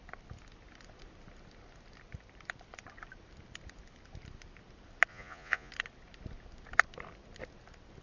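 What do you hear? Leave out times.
Underwater sound picked up by a camera held below the surface: a low wash of water noise scattered with sharp clicks and crackles.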